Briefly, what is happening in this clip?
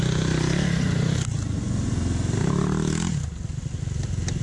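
Kawasaki Brute Force 750 ATV's V-twin engine running under throttle, its pitch rising and falling as the rider works the throttle.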